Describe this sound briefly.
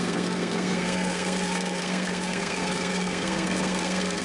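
Pedal-powered grain dehuller and winnower, built from an old exercise bike, bicycle parts and a forge blower, running steadily at its normal pedalling speed: a constant mechanical whir with a steady hum, the blower fan spinning fast and the grinder and shaking screen working.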